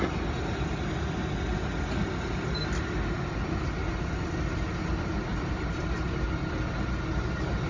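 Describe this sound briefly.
Tour boat's engine running with a steady low drone while the boat cruises along a canal, heard from aboard.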